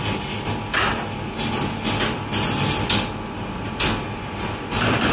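Café ambience: irregular clinks and clatters of crockery and cutlery over a faint steady hum, with a burst of louder clattering near the end.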